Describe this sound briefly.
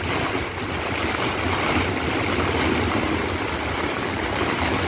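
Heavy rain and strong wind in a storm, a loud, steady rushing noise with wind buffeting the microphone.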